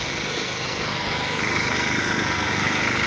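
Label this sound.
engine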